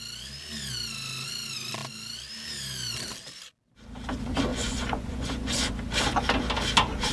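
Cordless drill with a long twist bit boring through a wooden compartment floor, its motor whine wavering up and down in pitch for about four seconds. After a short silence come scraping, rubbing and clicking as cables are worked through the new hole.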